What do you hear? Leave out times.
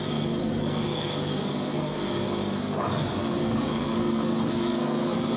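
Steady drone of running machinery and fans in a metalworking workshop.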